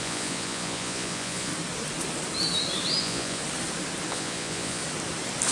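Steady outdoor forest background hiss, with one short whistled bird call about two and a half seconds in and a rustle of dry leaves starting near the end.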